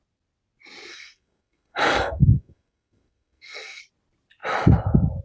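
A woman taking two slow, deep breaths. Each is a soft hissing breath in followed about a second later by a louder sighing breath out.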